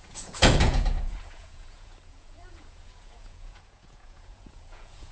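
A car door shutting with one heavy thump about half a second in, followed by a low steady hum and faint handling noises.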